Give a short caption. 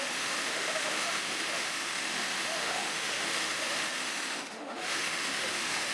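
A yokofuri (swing-needle) industrial embroidery sewing machine running steadily while stitching.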